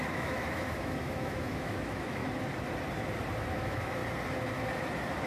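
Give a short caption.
Marcopolo Paradiso G8 intercity coach running as it drives in.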